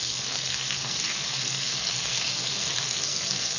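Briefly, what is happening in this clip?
Breaded chicken tenders deep-frying in hot oil, a steady sizzle as they are turned with a wire spider skimmer.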